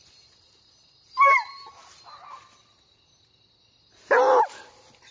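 A hunting dog tied on a rope giving pitched cries. There is a short yelp falling in pitch about one and a half seconds in, and a louder cry near the end, the dog straining to be let loose on the chase.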